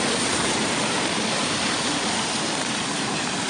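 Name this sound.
rain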